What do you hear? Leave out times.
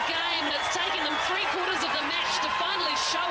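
Stadium crowd cheering and shouting without a break for a try just scored, with scattered claps and many overlapping voices.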